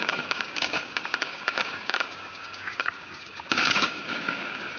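Fireworks display: aerial shells going off in a run of sharp bangs and crackles, with a denser, louder cluster of bursts about three and a half seconds in.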